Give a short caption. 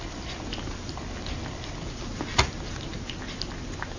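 Kitten lapping water from a bowl: faint, quick, irregular licking clicks.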